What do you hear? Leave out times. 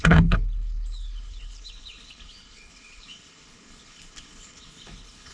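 A few knocks and thumps from handling gear in a small fishing boat.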